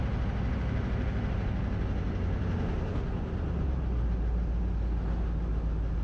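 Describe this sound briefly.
HMMWV (Humvee) V8 diesel engine and drivetrain running under way, heard loud from inside the cab, with road noise.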